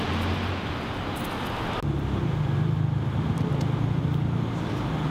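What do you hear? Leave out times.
City street traffic noise: a steady hum of passing cars and engines.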